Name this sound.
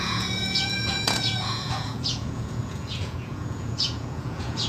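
rooster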